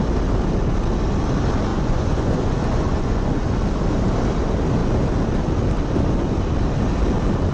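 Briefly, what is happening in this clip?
KTM Duke 390's single-cylinder engine running while riding at speed, mixed with a steady rush of wind over the microphone.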